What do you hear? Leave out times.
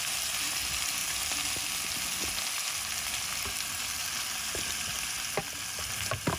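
Chicken feet sizzling as they fry in hot oil and burned curry, stirred and turned with a metal fork, with a few sharp clinks of the fork against the pan now and then.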